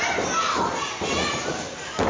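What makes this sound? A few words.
wrestling ring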